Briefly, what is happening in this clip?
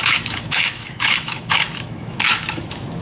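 Hand-twisted pepper grinder grinding black pepper.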